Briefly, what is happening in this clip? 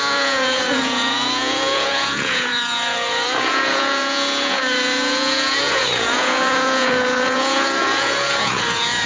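Nitro RC helicopter (Rave ENV 90) running in flight: its two-stroke glow engine and rotor keep a loud, high, steady note. The pitch dips and climbs back several times as it is thrown through aerobatic manoeuvres.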